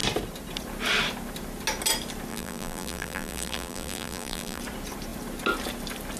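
A spatula stirring and folding black beans into a thick, creamy dip in a ceramic mixing bowl. The stirring is quiet, with a few sharp clicks where the spatula knocks against the bowl.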